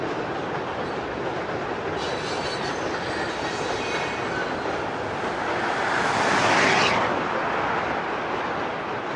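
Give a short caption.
Freight cars of a Vermont Rail System train rolling across a steel trestle: a steady rumble with two brief bouts of high-pitched wheel squeal.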